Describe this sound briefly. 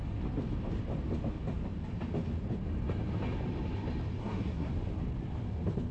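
Indian Railways express passenger train running on the rails, heard from an open coach doorway: a steady rumble of the wheels with rapid, irregular clickety-clack over the rail joints.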